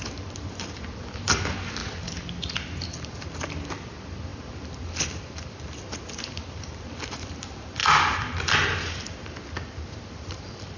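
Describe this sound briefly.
Clear slime being squeezed and kneaded by hand as red colouring is worked in: soft wet squishing broken by a few sharp crackling pops as air pockets in the slime burst.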